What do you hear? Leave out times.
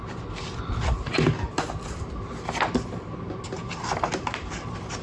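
Paper inserts being slid and lined up in a six-hole punch: soft rustling with a few light taps and clicks.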